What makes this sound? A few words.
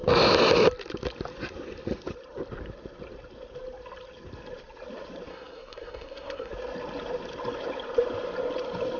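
underwater camera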